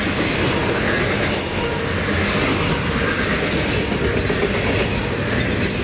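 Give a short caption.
Double-stack intermodal freight train rolling past close by: a steady rumble of container-laden well cars on the rails with scattered wheel clicks.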